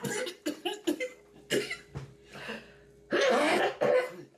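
A woman coughing and spluttering on 2x spicy fire noodles: a run of short coughs and splutters, then two loud coughs about three and a half seconds in.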